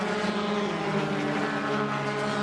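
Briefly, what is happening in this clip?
Four-cylinder stock car engines racing together at high revs, several engine notes overlapping.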